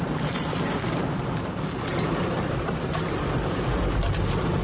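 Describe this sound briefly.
Heavy rain drumming on a car's roof and windshield, heard from inside the car, with scattered sharp ticks.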